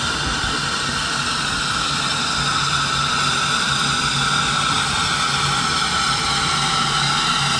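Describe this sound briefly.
SECR H class steam tank locomotive No. 263 moving slowly closer: a steady hiss with a few high ringing tones and a low hum, growing gradually louder.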